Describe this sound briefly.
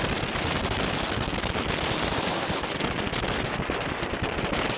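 Airflow buffeting the microphone of a paraglider in flight: a loud, steady rushing rumble, with a few brief higher-pitched sounds along the way.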